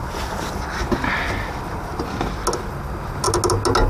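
The clip of a Vaillant ecoTEC Pro's flow NTC sensor being pulled off its copper flow pipe: a single click, then a quick run of sharp clicks and rattles near the end as it comes away.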